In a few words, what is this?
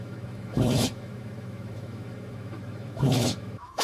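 dog sneeze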